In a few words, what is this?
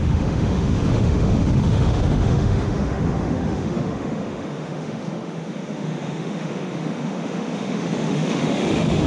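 ocean surf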